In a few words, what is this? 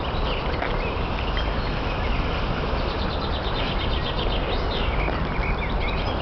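birds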